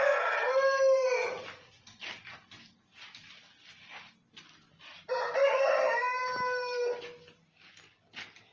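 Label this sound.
rooster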